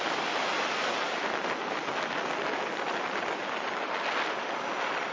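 Steady rushing roar of an F/A-18 fighter's twin jet engines in afterburner, launching off the carrier's catapult and climbing away.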